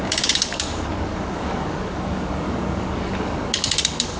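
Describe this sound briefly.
Socket ratchet clicking in about six short runs as spark plugs are tightened down by about three-quarters of a turn, the pawl ticking on each back-stroke of the handle.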